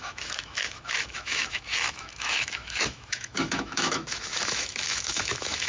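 A box cutter slices along the taped seam of a cardboard box in a run of short, sharp scrapes and snaps. Then a plastic bubble mailer crinkles and rustles as it is lifted out of the box.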